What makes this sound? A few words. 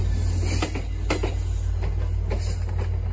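train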